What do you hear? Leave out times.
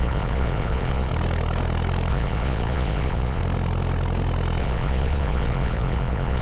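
A 1950 Ferguson TED20 tractor's four-cylinder engine, running on petrol, pulls steadily along at a low speed, heard from the driver's seat. Its note dips and rises a few times as the engine speed changes.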